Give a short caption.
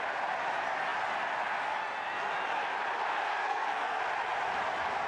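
Large stadium crowd cheering and applauding a rugby try.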